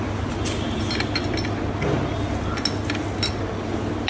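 Steel gearbox parts of a Yamaha R15 M clinking together as the shift forks and gear shafts are fitted into the open crankcase: a few light clicks, then a louder ringing metal clink near the end.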